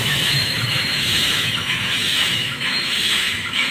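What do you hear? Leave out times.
The sound decoder of a Roco model of the FS Gr.880 steam tank locomotive plays steam hissing through the model's small onboard speaker as the locomotive runs slowly along the track.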